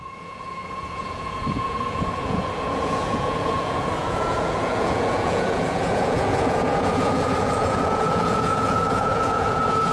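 A rapid-transit train running past: a steady high whine over a rumbling rush. It fades in from silence and grows steadily louder, and the whine steps up slightly in pitch about halfway through.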